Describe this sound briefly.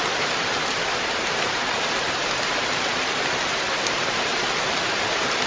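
Steady rain falling on a garden koi pond, a dense even hiss, with now and then a single drop standing out as a sharp tick.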